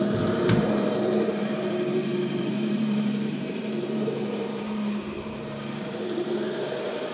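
Carpet-cleaning machine running with a steady hum. Two knocks about a second apart near the start.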